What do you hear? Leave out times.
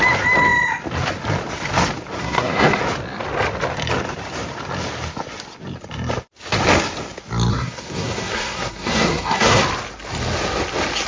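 Chickens clucking and crowing.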